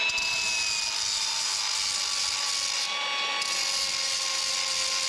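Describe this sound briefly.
Milwaukee M18 cordless angle grinder running a steady high whine as its wheel grinds carbide cutter teeth to sharpen them.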